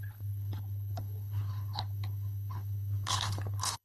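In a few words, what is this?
chewing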